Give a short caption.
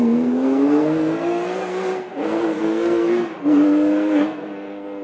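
Porsche 911 GT3 rally car's flat-six engine accelerating hard past, its pitch climbing steadily.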